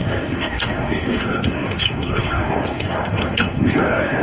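A pressure cooker heating on a gas burner, with four sharp, irregular drip-like clicks in about three seconds.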